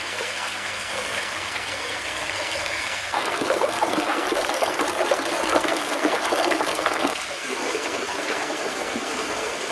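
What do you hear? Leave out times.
Shallow rocky creek trickling and babbling steadily over stones.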